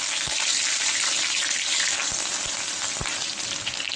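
Hot oil sizzling and crackling in a kadai as a tempering of bay leaf, dried red chillies, cumin and crushed ginger fries, with a few soft low thumps. The sizzle dies down near the end.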